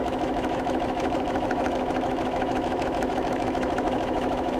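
Electric sewing machine running steadily at an even, fast stitch rate, its needle ticking as it sews a seam through two layers of flannel.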